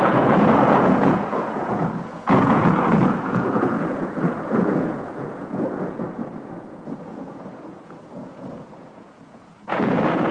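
Thunder rumbling: one clap is already rolling at the start, a second breaks sharply about two and a half seconds in and rolls away slowly over several seconds, and a third breaks near the end.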